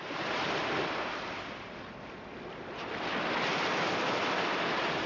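Sea waves washing in and foaming over a pebble beach, fading in at the start and surging twice, the second surge the louder.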